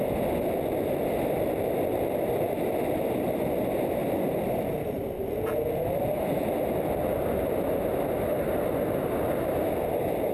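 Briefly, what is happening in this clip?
Wind buffeting a camera microphone on a tandem paraglider in flight: a steady, loud low rumble, with a faint whistle that wavers up and down in pitch.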